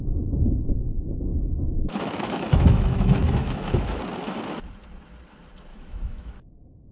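Thunder rumbling low and rolling, loudest in the first half and dying away. A hiss of rain joins it suddenly about two seconds in and cuts off about a second before the end.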